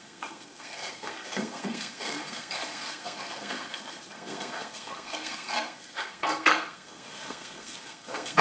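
Irregular clinks and knocks of hard objects, sparse at first and loudest in a short clatter near the end.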